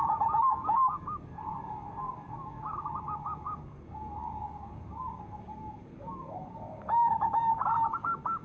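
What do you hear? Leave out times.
Crossbred zebra dove (perkutut) cooing.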